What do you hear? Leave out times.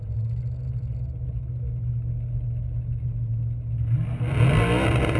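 Corvette LS1 V8 idling with a low steady rumble.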